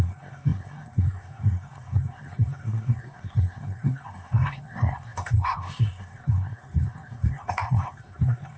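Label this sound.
thumps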